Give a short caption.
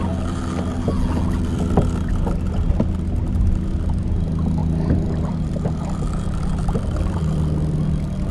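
Water slapping against the hull of a plastic fishing kayak as a hooked shark tows it, over a steady low hum.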